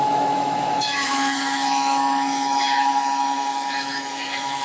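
Wood round-rod milling machine running under load, its cutter heads milling a wooden board into broom handles: a loud, steady whine of constant pitch over the noise of the wood being cut.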